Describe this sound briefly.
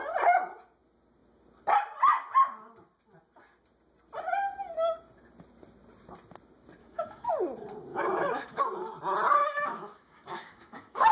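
Small Pomeranian dog yapping in repeated spells of high, sharp barks, demanding to be let outside.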